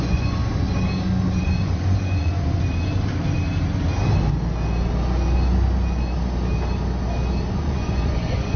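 Volvo B58 bus's 9.6-litre six-cylinder THD100 diesel engine running under way, heard from inside the passenger cabin, its note shifting about halfway through. A light regular ticking, about one and a half a second, runs alongside.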